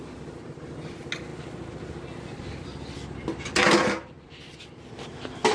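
Stainless steel dishes and lids clattering as they are washed in a kitchen sink, over water running from the tap. The loudest clatter comes a little past the middle, with a sharp clank near the end.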